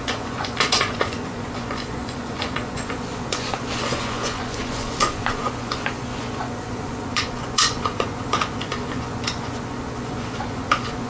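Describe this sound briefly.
Irregular light clicks, taps and clinks of small metal brackets and screws being handled and tightened by hand during furniture assembly.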